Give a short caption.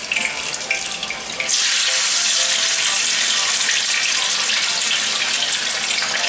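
Salmon fillets sizzling as they are laid into hot olive oil in a pan to sear.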